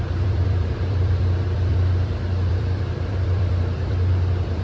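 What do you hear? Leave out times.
Steady low rumble of trains at a rail terminal.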